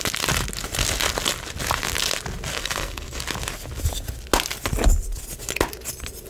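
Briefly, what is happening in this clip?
Hands crushing and crumbling gym chalk: dry, crisp crunching of broken chalk pieces and loose powder being squeezed and raked, with many sharp crackles coming irregularly throughout.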